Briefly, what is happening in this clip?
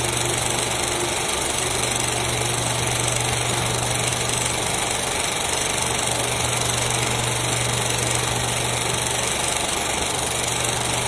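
Steady hiss and mechanical background noise.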